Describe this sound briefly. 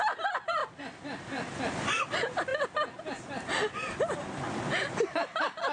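Heavy rain pouring down and splashing, with several excited voices shouting and laughing over it.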